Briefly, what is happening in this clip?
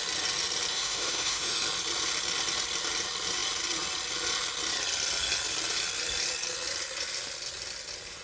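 Steel chains of a chain pulley block rattling and clinking steadily as the hoist is worked to lift a pump out of a borewell.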